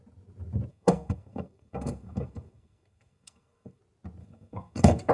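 Channel-lock pliers gripping and turning a plastic sink-drain adapter nut as it is tightened: irregular clicks and knocks of the jaws on the plastic fitting, with a louder cluster of them near the end.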